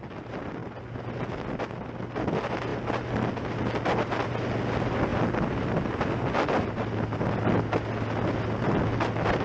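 Motorcycle at motorway speed heard from the rider's helmet camera: heavy wind buffeting on the microphone over a steady engine hum. Near the end a high steady tone joins in.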